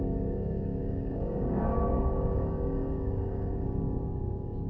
Soundscapes > Other
Text-AeoBert-Pad-06
A homemade elecric aeolian harp set up during a storm in Midlothian Scotland. These are some of the highlights from a 12 hour recording the reflect the violence and strength of the storm we had. The harp was set up on the roof of a shed and bore the brunt of the storm.
strings, dischordant, wind, storm